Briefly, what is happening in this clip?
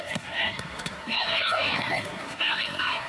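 High-pitched women's voices shouting and calling out in short bursts across the pitch during open play, with a few sharp thuds of the football being kicked.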